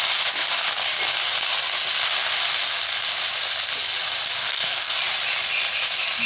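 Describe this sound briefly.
Chopped taro leaves dropped into hot mustard oil in a kadai, setting off a loud, steady sizzle of oil frying under the leaves.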